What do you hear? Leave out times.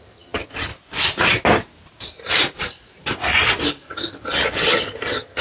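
Rubber-palmed work gloves being handled and pulled onto the hands: a quick, irregular run of short rubbing and scraping noises.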